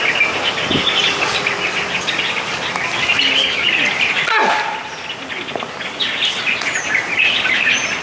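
A single sharp crack about four and a half seconds in as a bare fist strikes a smooth stone held on a row of stones, over steady chirping of birds.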